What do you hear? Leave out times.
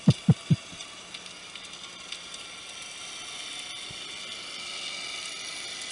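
Underwater ambience on a speargun-mounted camera.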